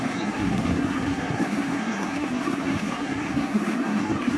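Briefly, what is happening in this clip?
Steady background hum with a constant low tone over rumbling noise.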